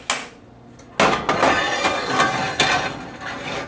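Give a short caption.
Cast iron cookware being handled on an electric stovetop.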